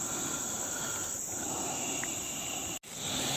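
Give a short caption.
Steady high-pitched chorus of insects, such as crickets or cicadas, in streamside vegetation.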